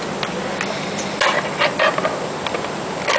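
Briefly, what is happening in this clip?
Handling noise: scattered clicks and knocks.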